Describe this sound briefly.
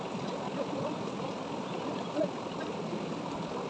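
River water rushing steadily over rocks, with a couple of faint clicks.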